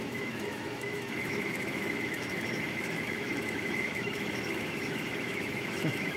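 Delta Rostock 3D printer's stepper motors whining steadily as the effector darts about during a fast print, with a high-pitched squeal over the running noise. A short falling chirp comes near the end.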